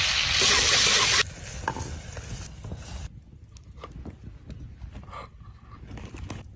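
Meatballs sizzling in a frying pan over a wood fire; the sizzle cuts off suddenly about one and a half seconds in. After a sharp click, faint taps follow of a small knife slicing cherry tomatoes on a wooden cutting board.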